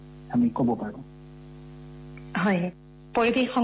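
Steady electrical hum with many evenly spaced overtones, heard in the pauses between short bits of speech.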